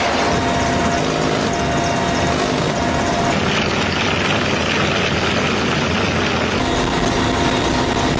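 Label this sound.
helicopter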